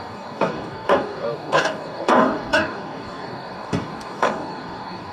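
About seven sharp, irregularly spaced knocks and bangs, each with a short ring: a stuck magnet on its rope being yanked and worked against the bridge structure to free it.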